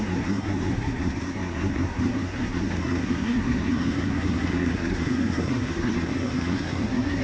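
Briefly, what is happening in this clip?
Kawasaki 250 cc four-cylinder sportbike engine, breathing through an aftermarket Shimura slip-on exhaust, idling steadily.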